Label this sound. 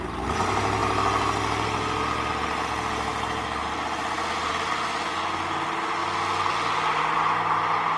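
car engine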